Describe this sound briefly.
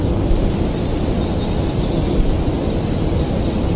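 Steady outdoor ambience: an even background hiss with a few faint, brief sounds over it.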